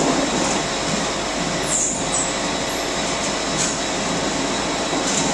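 Winery grape-processing machinery running steadily, a continuous mechanical noise, with a few brief high swishes as white grape bunches are raked out of a plastic crate into a stainless-steel hopper.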